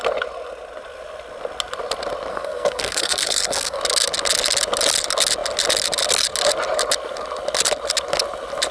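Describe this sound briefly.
Mountain bike rolling fast down a rough dirt trail, heard from a camera mounted on its handlebar: tyre noise on the dirt with constant rattling and knocking from the bike and mount.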